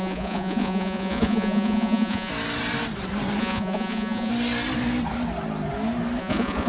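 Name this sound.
car engine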